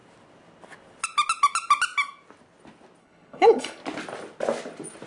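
A puppy playing with a gift toy: a quick run of high squeaks about a second in, then a short burst of lower dog yelping.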